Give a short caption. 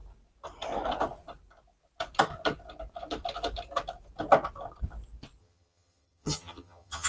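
Irregular clicks, knocks and rattles of hands handling a circuit board and fitting a screw into the open metal chassis of a Sony CDP-CX355 CD changer.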